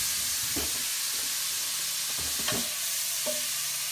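Cubes of sirloin steak sizzling in a very hot oiled pan, a steady hiss, with a few knocks and scrapes as the meat is stirred in the pan; the loudest knock comes a little past halfway.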